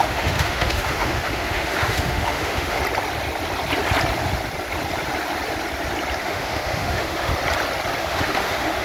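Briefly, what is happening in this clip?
Shallow sea surf washing steadily over the sand, with wind buffeting the microphone.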